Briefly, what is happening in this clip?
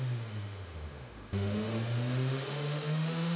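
Turbocharged Honda B18 non-VTEC four-cylinder on a dyno pull.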